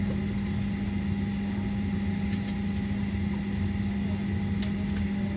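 Steady low drone inside the cabin of a Boeing 737 rolling slowly up to the gate: jet engines at idle and the cabin air running, with a strong constant hum and a few fainter steady higher tones.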